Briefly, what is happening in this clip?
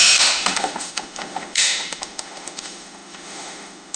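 Handheld power drill boring into the steel bearing collar of a Ferguson TE20 rear axle half shaft, run in three spells of a steady whine.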